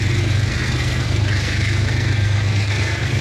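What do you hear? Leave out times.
Amtrak Empire Service passenger train departing.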